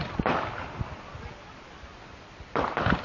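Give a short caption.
Aerial firework shells bursting.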